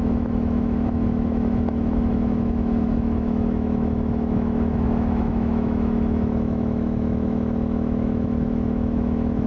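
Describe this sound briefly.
Honda Africa Twin 1100's parallel-twin engine running steadily at motorway cruising speed, heard from the rider's position.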